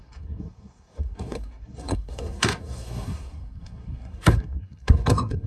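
A school bus's hinged rear emergency door being swung shut. A few clicks and rattles lead to two heavy slams near the end as the door closes and latches.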